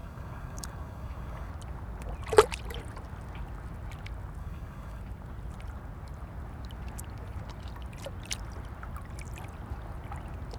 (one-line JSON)
{"title": "Jumeira 3 - Dubai - United Arab Emirates - DXB Jumeira Beach Light Splashes On Rocks", "date": "2011-10-23 07:12:00", "description": "I had to have my H4n right on the edge of the rocks to get a good signal which was pretty scary but I really happy with this recording.", "latitude": "25.19", "longitude": "55.23", "altitude": "13", "timezone": "Asia/Dubai"}